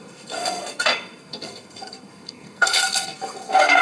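An Alaskan malamute puppy pushing and knocking its dog bowl across a tiled floor: the bowl clatters and scrapes, with a sharp knock about a second in and two louder rattles near the end that ring briefly.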